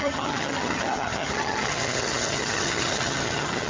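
Vehicle engine idling steadily, a constant low hum, with a few brief voices about a second in.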